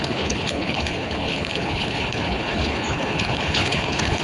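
Charcoal fire giving a few faint crackles and ticks over a steady rushing hiss.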